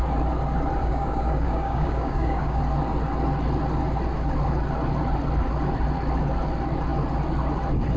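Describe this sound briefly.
Steady low mechanical hum with a faint steady whine.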